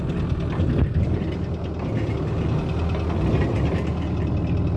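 Furukawa mini excavator's diesel engine idling steadily.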